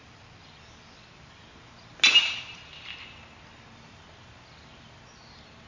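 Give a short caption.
Metal baseball bat hitting tossed balls.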